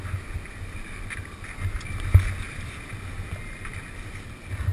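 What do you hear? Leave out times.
Skis sliding and scraping over snow during a downhill run, with wind rumbling on a helmet-mounted camera and a few short, sharp sounds now and then.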